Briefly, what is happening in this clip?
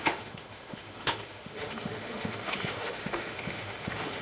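A metal spoon stirring chicken in thin, bubbling gravy in a pan.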